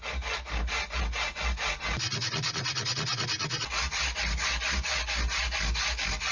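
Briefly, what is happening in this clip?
Wooden hammer handle being shaped by hand.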